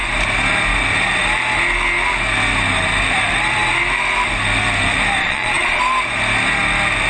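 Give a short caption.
Race car engine at racing speed, heard from inside the cockpit; the revs climb and drop back over and over as the driver gets on and off the throttle around the track.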